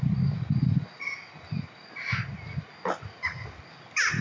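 Birds calling, with a crow cawing three times near the end, over a low rumble that comes and goes.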